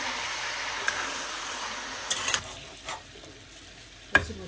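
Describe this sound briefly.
Food sizzling as it fries in a pan, with a spatula stirring and scraping now and then.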